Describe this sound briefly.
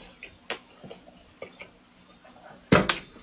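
Eating a flaky chocolate croissant: bites and chewing, with irregular crackles of the layered crust tearing and a few sharper knocks and clicks.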